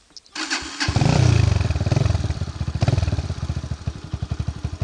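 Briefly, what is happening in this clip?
Skymoto Bird 125 motorcycle's single-cylinder four-stroke 125 cc engine being started: a click, a brief cranking.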